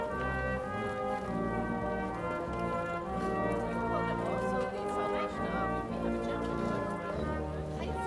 København K, København, Danemark - Orchestra
Danish orchestra in the street, Zoom H6